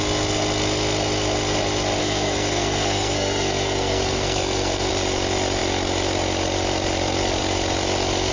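Coleman mini bike's small single-cylinder engine running hard at a steady high speed under way, with wind and road noise over it.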